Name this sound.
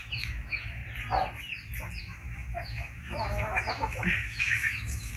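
bird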